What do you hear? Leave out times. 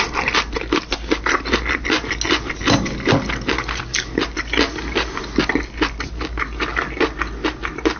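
Close-up eating sounds.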